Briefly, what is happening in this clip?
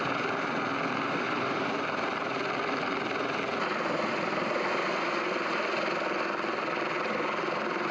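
Fire-rescue helicopter hovering low overhead during a hoist, its turbine and rotor running loud and steady.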